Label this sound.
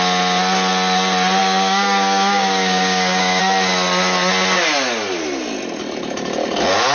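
chainsaw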